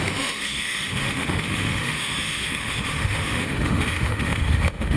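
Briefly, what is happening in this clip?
Freefall wind rushing over a helmet camera's microphone in a skydive.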